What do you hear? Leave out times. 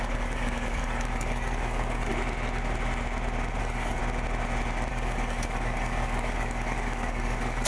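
2007 Carrier central air-conditioner condensing unit running: a steady hum from its Copeland scroll compressor, over the rush of the condenser fan.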